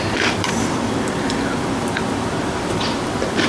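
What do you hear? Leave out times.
Eating sounds from ice cream with crunchy toppings: chewing and mouth sounds, with a metal spoon scraping and clicking in a plastic bowl.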